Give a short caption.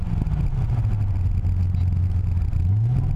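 Modified 2006 Corvette Z06's 7.0-litre LS7 V8, with a stage II cam, long-tube headers, catless X-pipe and muffler mod, heard from inside the cabin. It starts as a low rumble.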